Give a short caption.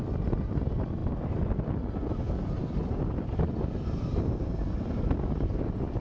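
Wind buffeting the microphone aboard a moving boat on open harbour water: a loud, gusty low rumble with no clear engine note.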